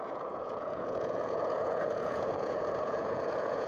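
Skateboard wheels rolling on concrete: a loud, steady rolling noise that grows a little louder after about a second and drops off right at the end.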